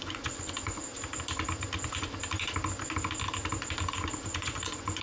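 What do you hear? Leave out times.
Bauer 2 custom mechanical keyboard, with tuned Turquoise Tealios linear switches on an aluminum plate, ePBT keycaps and no foam, typed on quickly and continuously. It is a dense run of key strokes with a deep sound profile.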